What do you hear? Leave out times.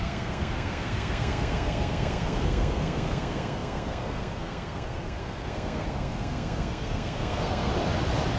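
Moderate sea surf on a pebble beach: waves rolling in and breaking, the rush of water swelling and easing with each wave. Wind buffets the microphone as a low rumble underneath.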